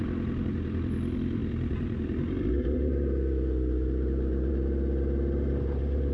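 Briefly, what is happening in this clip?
Motorcycle engine running steadily at low street speed, heard from the bike itself.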